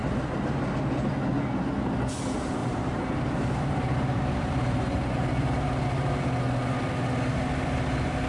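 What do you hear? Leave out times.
Metra bilevel commuter train rolling past, its wheels rumbling and clicking over the rail joints.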